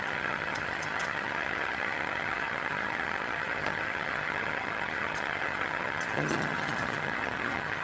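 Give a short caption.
DÜWAG crank-controlled tram heard from inside the driver's cab as it gets under way: steady running noise of the motors and wheels on the rails, with scattered clicks and knocks.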